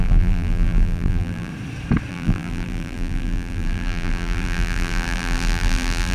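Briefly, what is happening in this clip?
Vehicle driving through a flooded street.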